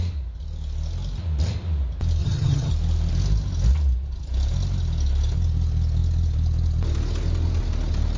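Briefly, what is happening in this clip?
An old American car's engine starting.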